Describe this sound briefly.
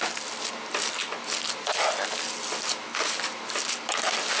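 Hands mixing raw ground turkey and ground beef in a plastic container: irregular wet squishing and kneading, with a few sharp clicks as the hand knocks against the container.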